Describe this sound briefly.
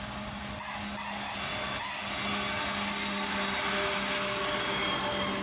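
Diesel freight locomotive passing close at speed: a steady engine drone with a low hum over rising wheel and rail noise, growing louder as it goes by.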